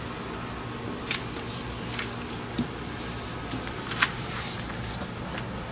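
Sheets of paper being handled and leafed through, with a few short crisp rustles and taps over a steady low room hum.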